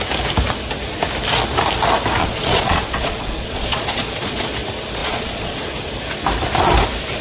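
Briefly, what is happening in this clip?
Plastic cling film crinkling and crackling as it is pulled off a plastic tray of mushrooms.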